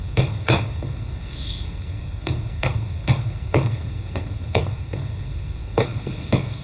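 A sang shikan bird cracking almonds with its beak: faint, sharp cracks and clicks, about a dozen at irregular intervals, as the shells break.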